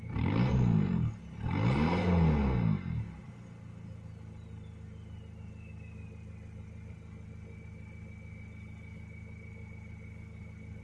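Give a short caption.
Vauxhall Astra G 1.7 turbodiesel four-cylinder with a decat and straight-pipe exhaust, heard at the tailpipe.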